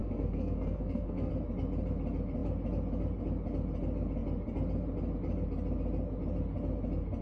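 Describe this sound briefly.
An engine idling steadily at an even speed, with no revving.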